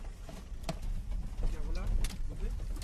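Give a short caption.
Loud wind rushing over the microphone with the low rumble of a moving car, with scattered knocks and rattles from the ride.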